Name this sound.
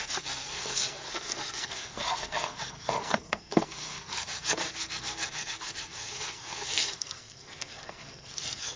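scraping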